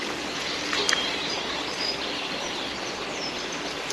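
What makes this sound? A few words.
ambient noise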